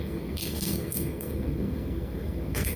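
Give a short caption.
Crab leg shell being cracked and peeled apart by hand.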